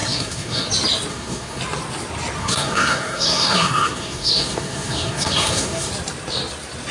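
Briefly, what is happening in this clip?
Scattered light clicks and taps from a plastic engine valve cover and its rubber gasket being handled as the gasket is pressed into its groove, with birds chirping in the background.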